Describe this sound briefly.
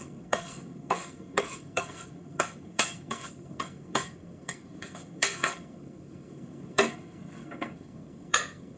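A metal spoon clinking and scraping against a metal plate and the rim of a large metal pot as cooked rice is pushed into the pot and spread into a layer.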